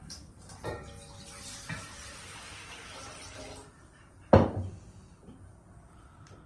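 Water poured from a clay jug into an enamel bowl, splashing steadily for about three seconds. About halfway through comes a single loud knock as the clay jug is set down on the wooden worktop.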